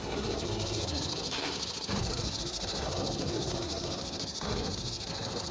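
Steady, high-pitched insect chorus trilling over a low rumble.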